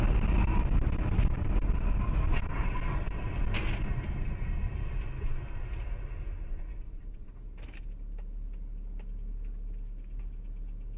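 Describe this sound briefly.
Dashcam audio from inside a moving car.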